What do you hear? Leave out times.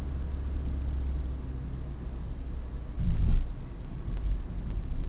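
Car cabin noise while driving: a steady low engine and tyre rumble.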